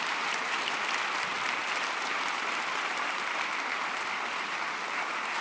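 A large audience applauding steadily, a dense patter of many hands clapping, fading out at the very end.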